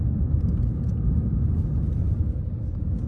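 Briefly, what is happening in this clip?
Steady low rumble of a car on the move, heard from inside the cabin: tyre, road and engine noise.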